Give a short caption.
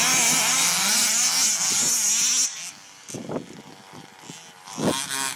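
Two-stroke petrol engines of 1/5-scale HPI Baja RC buggies revving up and down as they are driven.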